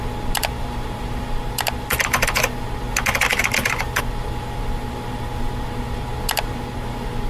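Computer keyboard keys clicking in two quick runs of typing, with a few single clicks before and after.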